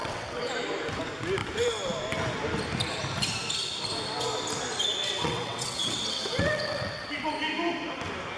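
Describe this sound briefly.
Pickup basketball game in an echoing gym: a basketball bouncing on the hardwood floor, sneakers squeaking, and players' voices calling out across the court.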